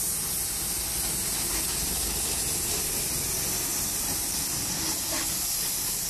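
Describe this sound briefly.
Steady hiss of a high-pressure washer jet spraying water onto a motorcycle's wheels and bodywork to wash off caked mud.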